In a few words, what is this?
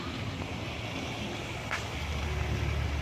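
background rumble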